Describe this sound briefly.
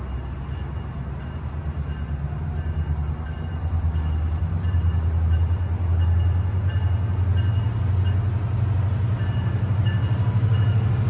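Metrolink MP36PH-3C diesel locomotive, with its 16-cylinder two-stroke EMD prime mover, approaching with a passenger train: a low engine drone grows steadily louder.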